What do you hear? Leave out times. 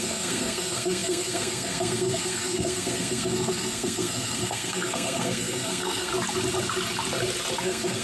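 Tap water running steadily from a faucet, the stream splashing onto a wet kitten's fur and into the sink basin as a hand rinses it, with small irregular splashes.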